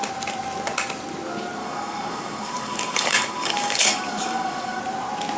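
Dog tearing and crinkling the wrapping off a treat with its mouth: soft rustling with a few sharp crackles, the loudest two about four and nearly four seconds in. A faint steady tone sits underneath.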